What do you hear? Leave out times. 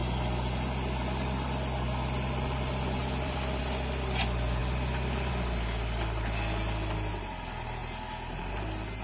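JCB 3DX backhoe loader's diesel engine running steadily while the machine levels loose soil with its front bucket.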